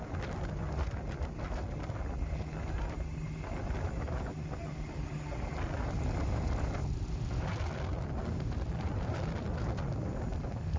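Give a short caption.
A fishing boat's engine running steadily, mixed with strong wind rumbling on the microphone and the rush of rough sea against the hull.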